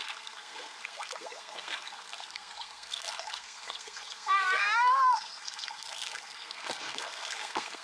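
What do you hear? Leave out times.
Fish feeding on floating pellets at a pond's surface: small splashes, slurps and water clicks.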